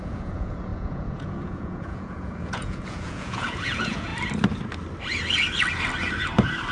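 Wind on the microphone and water against the hull of a fishing kayak, a steady low rumble. From about halfway, a busier splashing water sound joins in, with three sharp clicks.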